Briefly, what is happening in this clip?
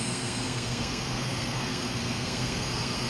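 Taiwan Railways EMU3000 electric multiple unit pulling into an underground platform. Its rumble builds as it approaches.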